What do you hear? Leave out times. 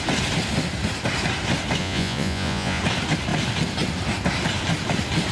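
Freight train passing close by: a long string of covered hopper wagons and tank cars rolling steadily, wheels clattering over the rails.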